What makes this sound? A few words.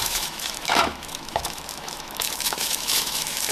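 microwave, torch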